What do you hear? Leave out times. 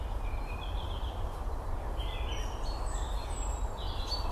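Birds calling outdoors with short, scattered chirps and twitters, over a steady low background rumble.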